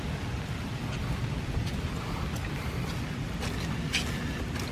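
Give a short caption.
Wind rumbling steadily on the microphone, with a hiss of falling rain and a few scattered faint ticks.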